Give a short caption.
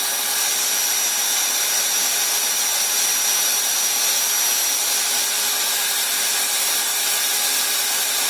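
Electric drill starting up abruptly and running at a steady speed, spinning a cork mounted on a chopstick, with sandpaper rubbing against the turning cork as it is sanded into a float shape.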